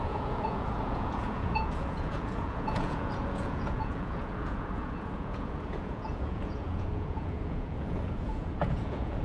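Steady low rumble of a bicycle ride, road and wind noise on the microphone, with scattered small clicks and rattles and two sharp knocks, about one and a half and eight and a half seconds in.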